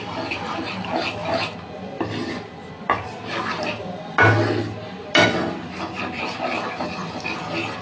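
Spatula stirring a thick yogurt gravy in a nonstick pan, with soft, continuous scraping. There are three sharp knocks of the spatula against the pan, about three, four and a half and five and a half seconds in; the middle one is the loudest.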